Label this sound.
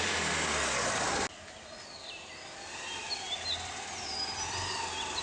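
motorcycle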